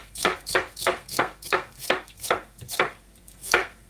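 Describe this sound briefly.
Kitchen knife slicing lotus root on a plastic cutting board.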